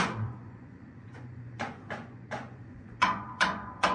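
Loose, irregular hits on a drum kit, about seven strikes with gaps of a third of a second to over a second, the last few closer together and loudest. A low steady hum runs underneath.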